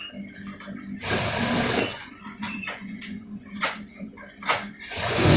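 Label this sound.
sewing machine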